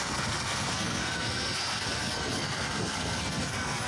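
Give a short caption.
Coast Guard MH-65 Dolphin helicopter hovering low. Its turbine engines and rotor run loud and steady.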